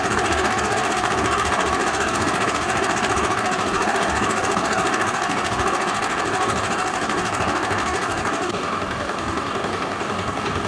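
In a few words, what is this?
motorcycle engine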